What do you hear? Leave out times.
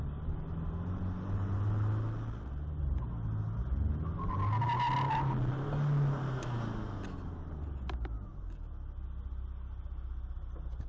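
Car engine revved hard, its pitch climbing and dropping several times as it is pushed through the gears, heard from inside the cabin.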